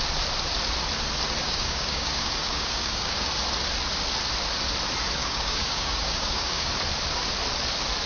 Nahe der Domkirche. Die Kaskade eines Brunnens auf drei Ebenen. Im Hintergrund die Geräusche eines Kindes das Verstecken mit seinem, Vater spielt.
A cascade of a 3 level fountain close to the church. In the distance a child playing hide and seek with his father. Recorded on a slight windy day in the early afternoon.
Projekt - Stadtklang//: Hörorte - topographic field recordings and social ambiences
Essen, Germany